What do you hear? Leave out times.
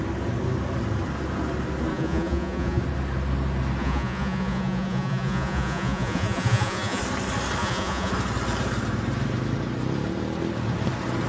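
Motorcycle and car engines running slowly in the street, a steady low rumble, with brief hissing rushes a few times.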